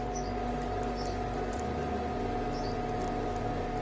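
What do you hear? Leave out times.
Soft, faint squelching and clicking of wet besan-and-jackfruit cutlet batter being pressed and spread by hand, over a steady background hum with a constant tone.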